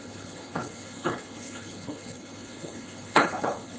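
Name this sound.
kitchen sounds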